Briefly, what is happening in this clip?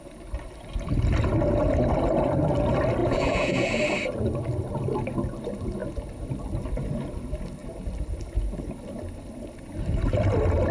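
A scuba diver breathing through a regulator underwater.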